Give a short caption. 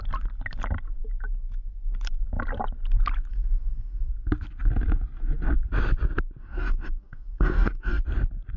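Lake water splashing and gurgling irregularly around an action camera held at and just under the surface, over a steady low rumble of wind.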